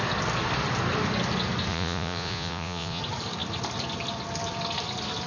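Battered chicken pieces frying in hot oil in a steel wok: a steady sizzle over the low rumble of the gas burner, with a few scrapes of the steel spatula in the second half.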